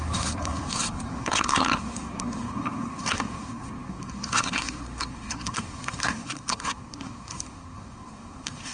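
Freshly activated glitter slime being squeezed and poked in a plastic tub, making sticky clicks and crackles. A louder squelchy burst comes about one and a half seconds in, a sharp click a little after, and smaller clicks follow; the slime is still a little sticky.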